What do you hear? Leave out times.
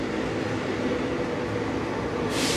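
Athens Line 1 (ISAP) electric train running in close alongside on the next track.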